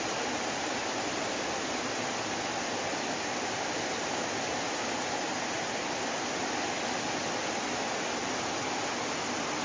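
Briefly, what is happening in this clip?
Heavy rain pouring down steadily, with runoff streaming off the edge of a shelter roof: a dense, even rush that doesn't let up.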